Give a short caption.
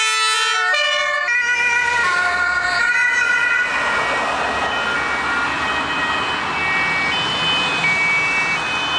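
Two-tone sirens (German Martinshorn) of Red Cross emergency vehicles on an emergency run, alternating between two pitches.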